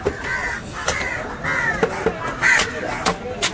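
Crows cawing over and over, with several sharp knocks of a heavy knife striking a wooden chopping block as a fish is cut up.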